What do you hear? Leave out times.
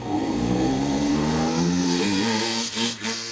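Honda CR85R two-stroke dirt bike engine revving up.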